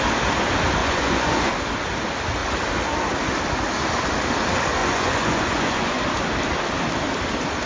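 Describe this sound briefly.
Ocean surf breaking and washing up a sandy beach.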